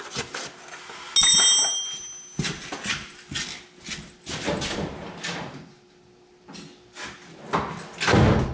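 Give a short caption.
Hand wrench and steel bolt clicking and clinking irregularly while the upper ball joint's stud bolt is worked loose on the steering knuckle.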